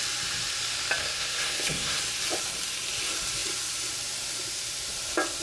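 Cubed beef frying in hot oil in a large pot, a steady sizzle. A wooden spoon stirs and knocks through the meat, busier and louder near the end.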